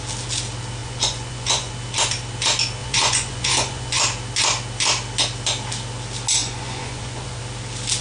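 Hairdressing scissors point cutting a lifted section of hair: a run of quick, crisp snips, about two a second, that stops about six and a half seconds in, with one last snip near the end.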